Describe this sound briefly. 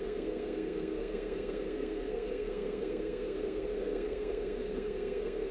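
Steady mechanical hum with several fixed tones, unchanging throughout.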